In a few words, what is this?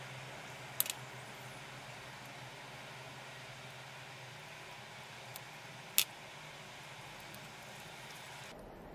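tweezers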